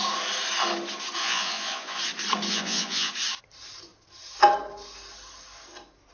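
Cloth rubbing sanding sealer onto a turned wooden piece on the lathe, in repeated wiping strokes for about four seconds, then going quieter, with a single short sharp sound about four seconds in.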